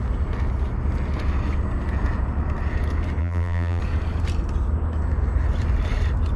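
Vanquish VS4-10 Phoenix RC rock crawler climbing a rock ledge: a faint electric-motor and gear whine with scattered clicks of tyres and chassis on rock, over a steady low rumble.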